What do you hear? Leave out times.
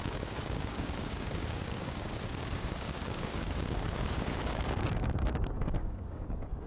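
Corvette Z06's V8 engine running hard under heavy wind rush on an outside-mounted camera during an autocross run.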